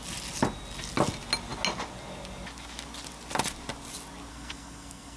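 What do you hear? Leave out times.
A wooden utensil knocking against a glass bowl while mashing and mixing sweet potato with boiled egg.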